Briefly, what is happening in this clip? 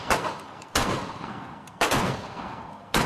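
Rifle gunfire from several shooters at once.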